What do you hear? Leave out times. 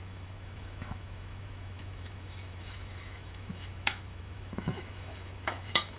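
Light metallic clicks and taps of a metal radiator brace and its hardware being handled and fitted against a motorcycle's radiator, in a few scattered clusters over a faint steady hum.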